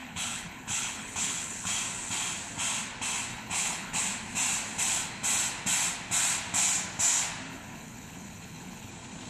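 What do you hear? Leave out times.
Steam locomotive working.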